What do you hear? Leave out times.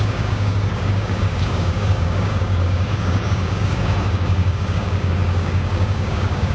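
Two Florida East Coast EMD GP40-2 diesel locomotives leading a freight train, their engines rumbling steadily as the train approaches.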